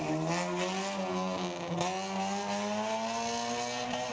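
Small rally-prepared hatchback's engine running hard through a slalom course, its pitch steady and high, rising a little and then dropping near the end.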